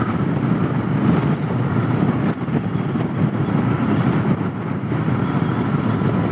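Royal Enfield Continental GT 650's parallel-twin engine running steadily while riding, mixed with wind noise on the microphone.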